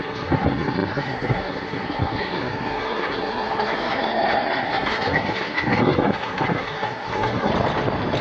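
Biomass briquetting machine running while pressing coffee husk: a steady, dense mechanical clatter of knocks and rattles with a faint steady whine, and a louder burst of knocking about five and a half seconds in.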